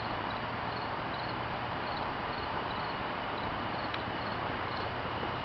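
Steady background hiss with faint high-pitched insect chirps repeating in short groups about twice a second.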